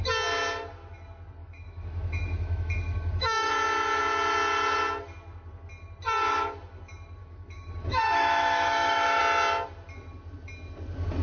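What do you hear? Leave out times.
Diesel locomotive's air horn sounding six blasts, long and short, at a grade crossing, over the steady low rumble of its engine.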